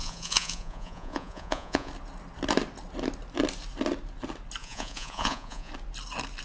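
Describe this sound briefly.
Close-miked crunching of packed shaved ice being bitten and chewed: a long irregular run of crisp crunches, some much louder than others.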